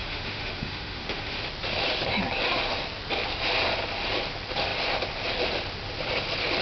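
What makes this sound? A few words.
wrapping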